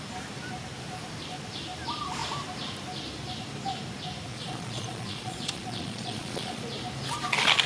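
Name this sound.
outdoor ambience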